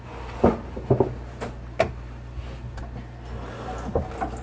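Scattered light knocks and clicks, about half a dozen, the sharpest about two seconds in, over a low steady hum.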